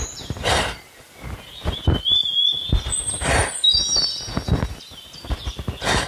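Birds chirping in short, high whistled notes, over rustling and soft thuds of feet shifting on dry leaf litter, with a few brief noisy swishes of movement.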